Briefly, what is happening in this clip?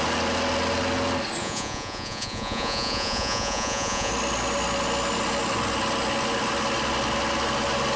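1967 M35A2 cargo truck's turbocharged multifuel engine pulling through the gears, heard from inside the cab, with a high whine that climbs as the truck gathers speed.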